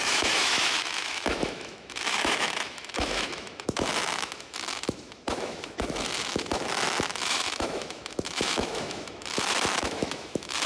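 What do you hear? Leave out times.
Fireworks display: a rapid run of bangs and crackling bursts.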